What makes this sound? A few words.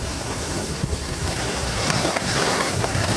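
wind noise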